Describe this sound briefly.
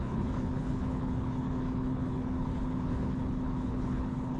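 2025 BMW M4 Competition xDrive's twin-turbo 3.0-litre inline-six cruising at a steady pitch over loud road and tyre noise.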